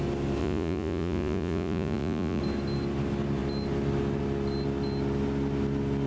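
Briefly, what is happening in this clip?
A boat's engine running steadily.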